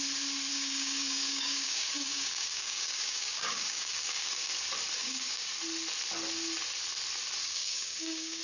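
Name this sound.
frying food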